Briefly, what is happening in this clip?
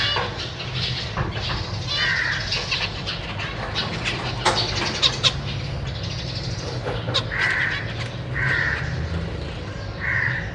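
Zebra finches calling.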